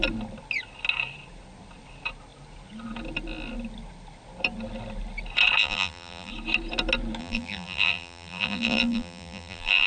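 Underwater noise picked up through a camera's waterproof housing on the seabed: scattered sharp clicks and knocks, and low moaning tones that rise and fall in pitch about every two seconds.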